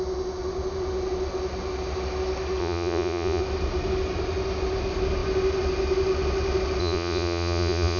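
GE Dash-9 diesel locomotive hauling a loaded iron-ore train, its engine running with a steady drone over a low rumble, growing gradually louder as it approaches.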